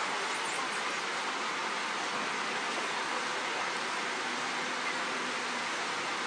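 Scania bus engine bay idling: a steady rushing hiss with a faint steady hum under it.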